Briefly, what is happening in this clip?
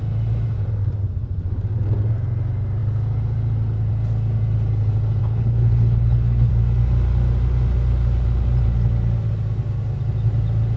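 Polaris Ranger Crew 500 EFI side-by-side with its single-cylinder four-stroke engine running steadily with a low drone as it drives over the leafy forest floor toward the camera and up close.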